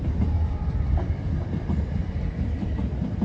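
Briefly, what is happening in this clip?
Container freight train passing close by: a steady rumble of the wagons, with the wheels clicking over the rail joints.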